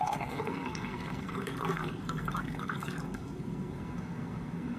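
Water being poured into a drinking glass, splashing and filling for about three seconds, then dying down to faint room noise.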